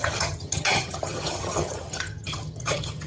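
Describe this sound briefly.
Wooden spoon stirring mutton in water and yogurt inside a pressure cooker: wet stirring with scattered knocks and scrapes of the spoon against the pot's metal sides.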